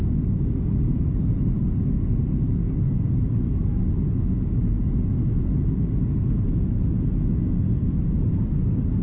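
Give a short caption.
Cabin noise of a Boeing 767-300ER landing, heard beside the wing: a steady low rumble of airflow and engines on final approach.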